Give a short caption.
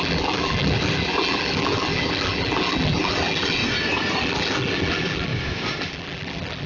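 An express passenger train passing close by.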